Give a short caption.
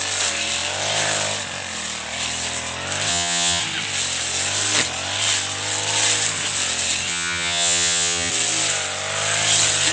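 Four-stroke backpack brush cutter (a Chinese-made Honda-type engine) running while cutting tall grass and weeds, its engine speed rising and falling as the blade bites into the growth.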